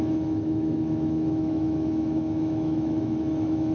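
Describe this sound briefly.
Jet airliner engines and airflow heard inside the cabin during the climb after takeoff: a loud, steady drone with a strong unwavering hum.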